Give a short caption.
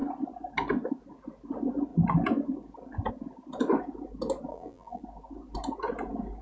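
Computer keyboard keys and mouse buttons clicking irregularly, a few quick clicks at a time, while keyboard shortcuts are typed and the mouse is used.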